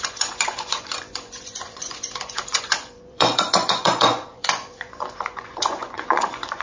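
Small wire whisk beating a yogurt and gram-flour batter in a glass bowl, a rapid clicking against the glass. After a short break just past three seconds there are a few louder knocks. A wooden churner is then spun between the palms in the batter, with lighter, more spaced clicking.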